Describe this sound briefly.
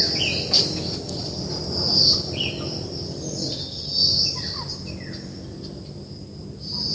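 Chickens calling around the house.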